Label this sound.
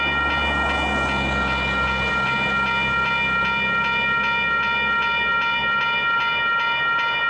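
crossing bell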